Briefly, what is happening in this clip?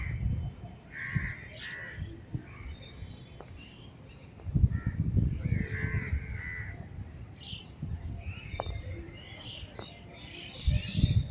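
Outdoor birds calling and chirping.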